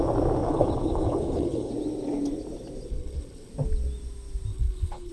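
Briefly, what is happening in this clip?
Jeep Wrangler rolling slowly over gravel as it comes to a stop.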